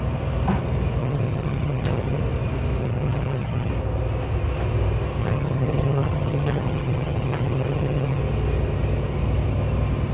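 Steady low drone of a ship's running machinery heard inside the accommodation, with a few faint clicks and knocks scattered through it.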